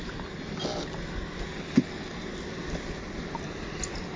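Wind buffeting the microphone and choppy lake water lapping against a small fishing boat's hull, with one sharp knock about two seconds in.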